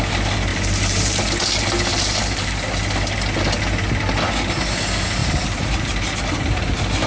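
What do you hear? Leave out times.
Diesel engine of a Bull SuperSmart backhoe loader running steadily as the machine digs hard, stony soil. Its bucket scrapes and rattles through rock and dirt several times.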